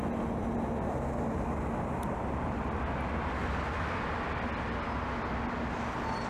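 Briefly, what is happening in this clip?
Steady city road traffic.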